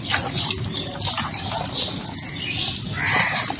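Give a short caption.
Soft wet squelching and scattered clicks of a hand squeezing and turning raw mutton pieces coated in spices, onion and oil against a metal pot.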